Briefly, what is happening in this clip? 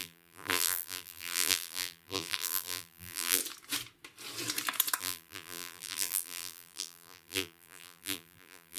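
Green slime with foam beads and glitter being stretched, folded and pressed by hand, giving sticky crackles and clicking pops.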